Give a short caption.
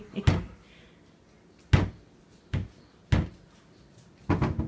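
A wooden kitchen cabinet door knocking against its frame as a baby's hand bangs and pulls at it.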